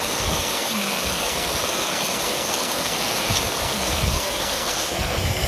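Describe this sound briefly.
Shallow river rushing over rocks in a steady wash, with short low smacks of chewing close to the microphone now and then.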